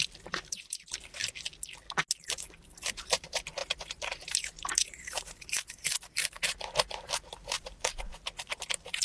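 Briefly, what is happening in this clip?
Close-miked ASMR chewing of sashimi and sushi: a dense run of wet mouth clicks and smacks with some crunchy bites, broken by a few brief silent breaks.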